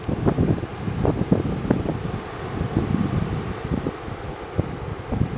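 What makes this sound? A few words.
wind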